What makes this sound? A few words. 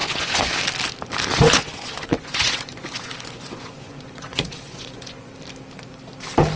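plastic wrap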